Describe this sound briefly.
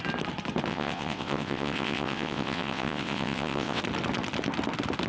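Several paintball markers firing fast, overlapping streams of shots, a continuous rapid rattle.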